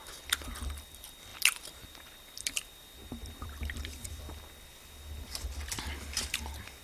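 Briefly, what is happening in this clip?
A person drinking cola from a can: quiet gulps and small sharp mouth clicks, scattered irregularly.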